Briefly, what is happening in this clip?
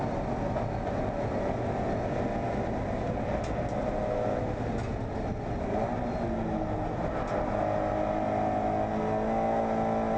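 Toyota 86 race car's 2.0-litre flat-four boxer engine under hard acceleration, heard from inside the cabin: the engine note climbs steadily for long stretches.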